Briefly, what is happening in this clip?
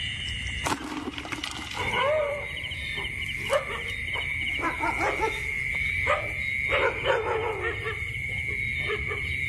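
Night-time paddy-field chorus: a steady, high trilling from calling frogs or insects.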